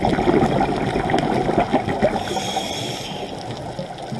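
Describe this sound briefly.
Scuba diver breathing through a regulator underwater: a short hiss on each inhale.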